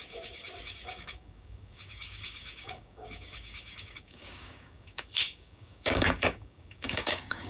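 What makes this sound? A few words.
marker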